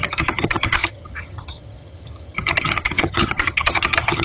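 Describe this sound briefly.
Fast touch-typing on a mechanical keyboard with lubed Outemu Red linear switches and PBT keycaps: a dense stream of key presses bottoming out.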